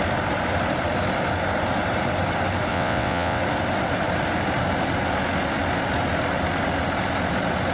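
New Holland 640 tractor's diesel engine running steadily under load, powering a thresher that is being fed crop stalks, with the thresher's drum running along with it in one unbroken mechanical din.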